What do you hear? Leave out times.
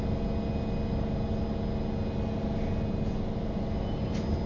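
Singapore MRT train standing at a station: a steady electrical hum with the rush of air-conditioning.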